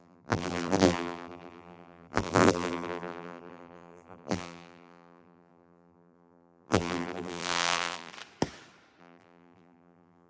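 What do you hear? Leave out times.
Aerial firework shells from a consumer cake bursting overhead.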